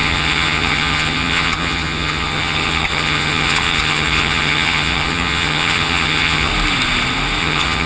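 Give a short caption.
Sea-Doo RXT-X 260 RS personal watercraft running at speed over choppy water, its supercharged Rotax three-cylinder engine holding a steady pitch that dips briefly several times as the throttle eases. Wind and spray noise run throughout, with frequent small knocks as the hull hits the chop.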